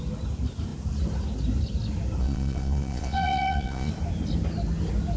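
One short, high horn toot from a diesel locomotive, about three seconds in, over a low steady rumble.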